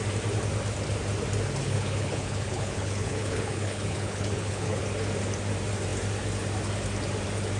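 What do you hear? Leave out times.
Aquarium water running steadily: an even splashing and trickling of water with a constant low pump hum beneath it.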